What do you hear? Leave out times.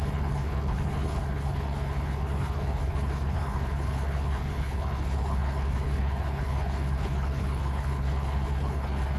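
A taxi's engine and road noise heard from inside the cabin while it cruises.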